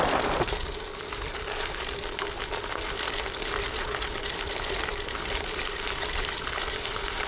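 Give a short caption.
Bicycle tyres rolling over a gravel track, with wind rushing over the microphone and a steady low hum underneath.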